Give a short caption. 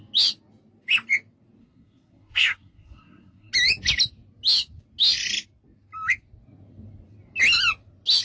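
Male Oriental magpie-robin singing in short, loud phrases: clear whistled notes, a few falling slurred whistles, and harsh rasping notes mixed in.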